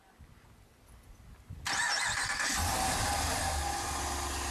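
The 6.4-litre HEMI V8 of a 2016 Ram 2500, started by the key fob's remote start. A faint low whir comes first, then the engine catches loudly about two seconds in and settles into a steady idle.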